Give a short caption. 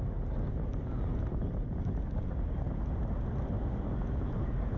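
Loud, steady wind rush over an onboard camera's microphone as the Incredicoaster's steel roller coaster train speeds along its track, with the low rumble of the train running on the rails beneath it.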